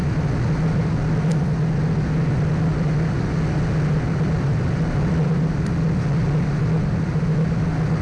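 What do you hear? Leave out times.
Steady, loud cabin noise on a Boeing 787-8 flight deck on final approach: engine and airflow rumble with a strong, even low hum that does not change.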